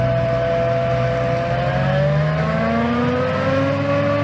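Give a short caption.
John Deere 8800i self-propelled forage harvester chopping grass, with a tractor running alongside.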